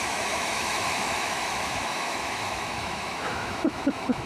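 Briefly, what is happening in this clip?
Small waves washing onto a rocky shoreline, a steady rushing noise.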